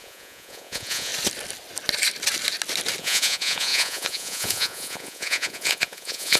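Handling noise: fabric rustling and rubbing against the camera's microphone, with many small clicks. After about a second of near silence it starts, and a couple of sharper knocks come near the end.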